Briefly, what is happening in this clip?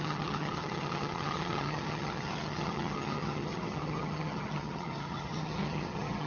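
JCB 3DX backhoe loader's four-cylinder diesel engine running steadily as the machine drives and works, with a steady low hum.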